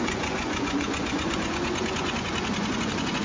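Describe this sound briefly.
Belarus 250 (T-25) tractor's air-cooled two-cylinder diesel running steadily and loudly with the throttle opened up for mowing, driving a PTO rotary mower through tall grass. Its exhaust note is harsh and offensive.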